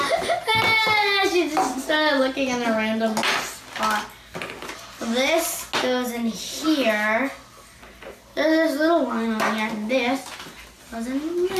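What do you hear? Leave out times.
Children's voices, high-pitched, some sounds long and drawn out, with a few sharp clicks from kit pieces being handled on the table.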